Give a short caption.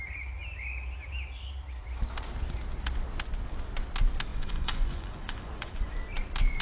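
Oak lump charcoal fire crackling with many sharp pops over a low steady rumble of flame.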